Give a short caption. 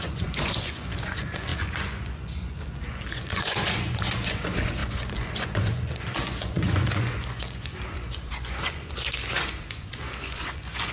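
Hands kneading and pressing a clear glitter slime, giving irregular wet squishes and sharp little pops as trapped air is squeezed out.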